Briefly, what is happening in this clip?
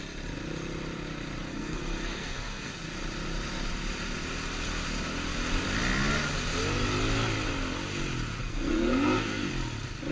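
Enduro motorcycle engine being ridden off-road, its revs rising and falling again and again as the throttle is worked.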